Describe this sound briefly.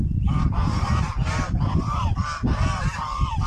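A flock of white domestic geese honking: many short, nasal calls overlapping and repeating.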